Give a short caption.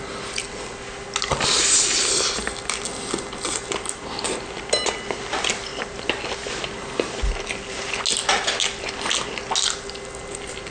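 Close-miked mouth sounds of biting into a shrimp California roll and chewing it.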